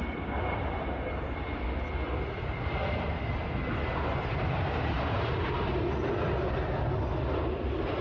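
Boeing 737-700's CFM56-7B jet engines at takeoff thrust during the takeoff roll and lift-off, a steady rumbling noise that grows louder, peaking about six and a half seconds in.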